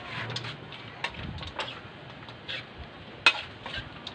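A cooking utensil stirring chicken in ketchup sauce in a metal wok, scraping and clicking against the pan over and over, with one sharp clack about three and a half seconds in.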